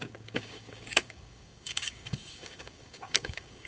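Scissors snipping at the plastic shrink wrap on a VHS tape case: scattered short, sharp snips and clicks, the loudest few near the end.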